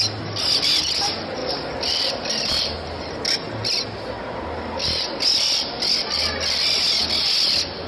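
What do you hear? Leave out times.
A large flock of starlings in a murmuration: a dense mass of chattering calls and rushing wings, surging and easing irregularly.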